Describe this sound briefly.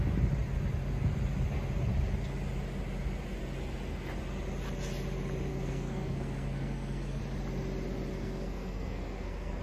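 Excavator diesel engine idling steadily.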